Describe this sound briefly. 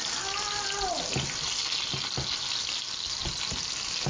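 Chicken and vegetable balls sizzling in shallow vegetable oil in a non-stick frying pan.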